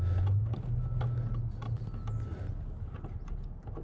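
Scattered light clicks and clinks of hand tools working on a truck's engine bay, over a low hum that fades out about two and a half seconds in.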